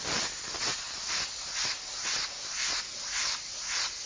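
Airbrush spraying paint onto a t-shirt in short, repeated pulses of hiss, about three a second.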